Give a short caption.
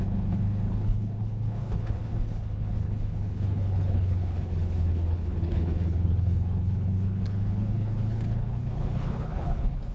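Car engine and road noise heard from inside the cabin while driving: a steady low drone, with the engine note rising a couple of times as the car picks up speed.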